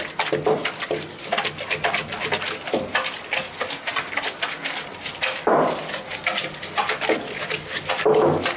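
Stone pestle knocking and scraping against the stone basin of a hand-worked aattukkal grinding stone as raw masala ingredients are crushed: a rapid, irregular clatter of stone-on-stone clicks.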